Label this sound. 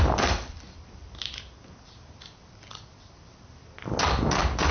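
baking tray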